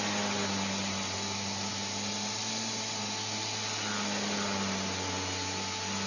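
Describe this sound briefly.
Handheld orbital sander with a dust-extraction hose running against a wooden propeller blade: a steady motor hum and whine over the hiss of sanding.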